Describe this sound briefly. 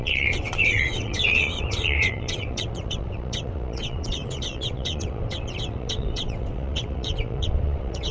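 American robin nestlings chirping in the nest.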